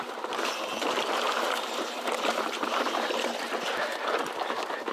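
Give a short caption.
Mountain bike rolling over rough dirt singletrack: a steady rough crunching hiss from the tyres, with irregular clicks and knocks from the bike over the bumps.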